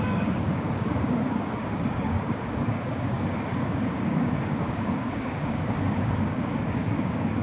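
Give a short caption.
Steady road traffic noise from busy multi-lane city roads below, a constant wash of passing cars and buses.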